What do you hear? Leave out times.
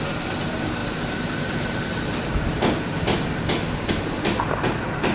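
Pillar drill press running and drilling into a metal mould plate.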